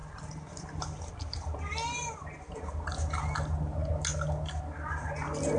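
Close chewing and sharp mouth clicks from a person eating rice and fried fish by hand, with a cat meowing once about one and a half seconds in.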